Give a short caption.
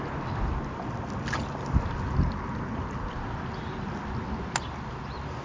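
Water sloshing and dripping around a small boat, with a few light knocks and clicks.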